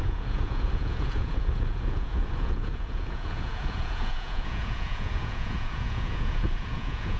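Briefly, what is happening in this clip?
Strong storm wind buffeting the microphone of a vehicle-mounted camera near a tornado, a loud, fluctuating low rumble over the noise of the vehicle driving on a wet road.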